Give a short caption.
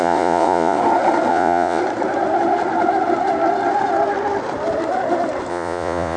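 Several 1/8-scale model racing hydroplanes' engines running at high revs as they race, their overlapping pitches wavering as the boats turn and speed along; the sound eases off a little late on.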